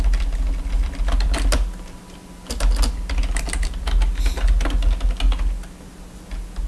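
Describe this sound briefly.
Typing on a computer keyboard in bursts of quick keystrokes.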